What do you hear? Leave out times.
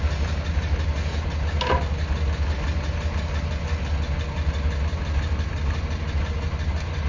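A boat's engine idling steadily.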